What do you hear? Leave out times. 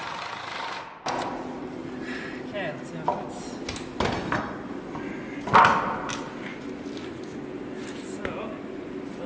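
A wooden bottom plate knocking and scraping on a concrete floor as it is slid into place around plumbing pipes. There are several sharp knocks.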